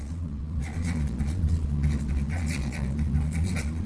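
Marker pen writing on paper: faint, irregular scratching strokes as letters are written.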